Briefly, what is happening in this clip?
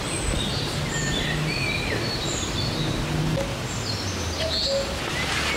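Scattered bird chirps and calls over a faint steady outdoor hiss.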